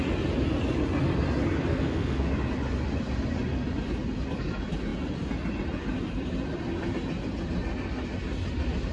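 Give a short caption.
Freight cars of a Union Pacific mixed freight train (covered hoppers and tank cars) rolling past at speed: a steady, loud low rumble of steel wheels on rail.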